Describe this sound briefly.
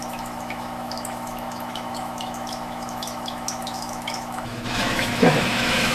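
Small aquarium filter running on a temporary goldfish tank: a steady motor hum with water dripping and trickling back into the tank.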